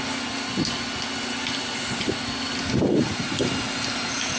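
Light metal clicks and taps of hand tools loosening a 10 mm bolt on the cylinder head of a Honda Z50R engine, with a duller thump about three seconds in, over a steady fan hum.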